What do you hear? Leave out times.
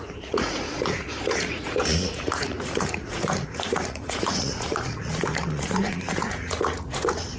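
American Pit Bull Terrier licking peanut butter off a plastic freezer bag.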